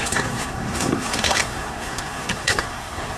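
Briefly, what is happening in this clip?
Split firewood being shifted with tongs in a perforated stainless steel fire pit, with irregular clicks and knocks of wood on wood and metal, mixed with the crackle of the fire.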